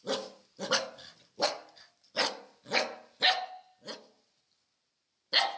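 A puppy barking: seven short, sharp barks about half a second apart, then a pause and one more bark near the end.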